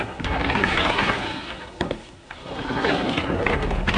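Glass sliding patio door rolling along its track twice, with a sharp knock near the end as it is pushed shut.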